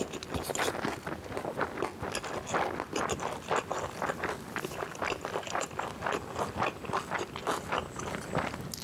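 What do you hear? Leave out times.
Close-miked chewing and crunching of a mouthful of chilled pigs' feet salad, crisp julienned vegetables with chewy pork and glass noodles, a steady run of small wet crunches.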